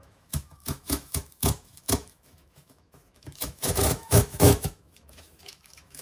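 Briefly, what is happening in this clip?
Corrugated cardboard box being torn open along its tear strip.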